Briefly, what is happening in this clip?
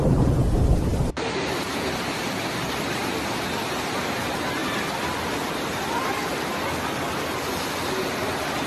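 Heavy rainstorm: a loud, uneven low rumble over the noise of rain.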